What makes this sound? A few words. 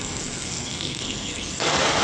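engine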